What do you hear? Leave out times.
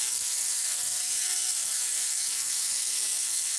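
Rotary spark-gap Tesla coil running steadily: a loud, continuous buzzing crackle of sparks arcing between its two stacked toroids and out into the air.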